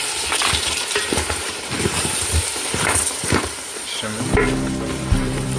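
Wooden spoon stirring a sizzling beef stew in a metal pot, scraping and knocking against the pot's sides with repeated short strokes; one sharper knock about three-quarters of the way through.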